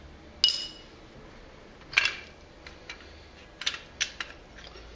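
Steel tools and parts clinking: a gear puller handled against the front wheel hub, five or six separate sharp metallic clinks, the loudest near the start ringing briefly.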